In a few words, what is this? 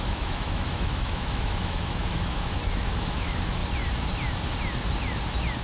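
bird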